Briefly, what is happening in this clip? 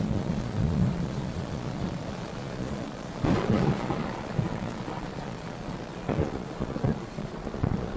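Rain falling steadily on open water during a thunderstorm.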